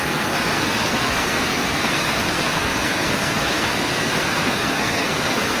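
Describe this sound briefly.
Steady rushing of the Brooks River pouring over and below Brooks Falls, an even roar of water with no breaks.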